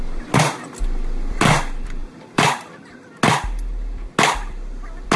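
Six handgun shots fired at a steady pace of about one a second, each a sharp crack with a short echo off the walls of an indoor shooting range.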